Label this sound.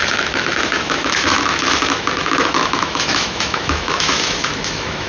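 paint spatter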